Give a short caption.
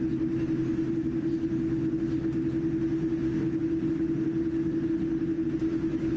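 Boeing 787-9 cabin noise while taxiing: a steady hum and rumble with a constant low drone that does not change in pitch or level.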